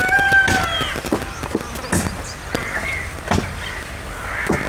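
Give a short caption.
Pickaxe blows striking packed soil and roots at the base of a eucalyptus trunk, about a dozen sharp, irregularly spaced strikes.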